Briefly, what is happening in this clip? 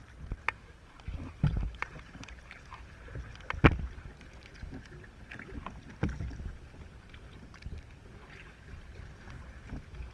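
Choppy water slapping and splashing against a kayak's hull as it is paddled, with irregular low thumps and scattered sharp knocks.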